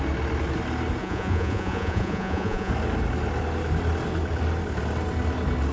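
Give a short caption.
Kubota DC-93 combine harvester's diesel engine idling steadily.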